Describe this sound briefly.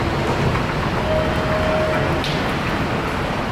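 Steady vehicle rumble at a station, slowly fading.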